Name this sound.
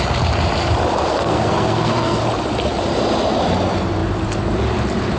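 engine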